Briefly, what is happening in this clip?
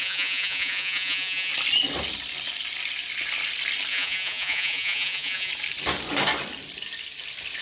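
Chicken pieces sizzling steadily in hot oil in a frying pan while being browned.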